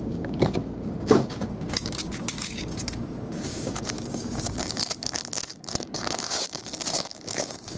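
A stack of trading-card packs knocking lightly on a table a few times, then a card pack's wrapper being torn open, crinkling and rustling from about halfway through.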